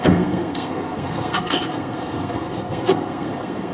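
Kitchenware handled on a worktop: a plate and a metal baking tray of biscuits giving a few scattered clinks and knocks, the loudest just after the start.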